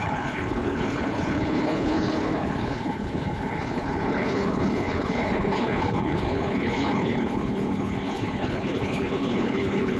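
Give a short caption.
Paramotor engine and propeller running on the ground, its pitch shifting up and down as the throttle is varied before takeoff.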